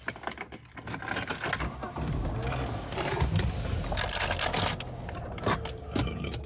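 Close rustling and clicking of a phone being handled and moved around inside a car, over a low rumble that comes up about two seconds in.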